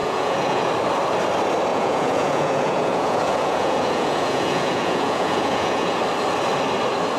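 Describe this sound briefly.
Class 66 diesel locomotive approaching and passing at speed.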